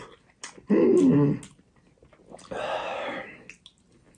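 A man's short, low hum in the throat about a second in, then a longer breathy exhale near the middle. Faint wet clicks come from soft roasted squash being torn apart by hand.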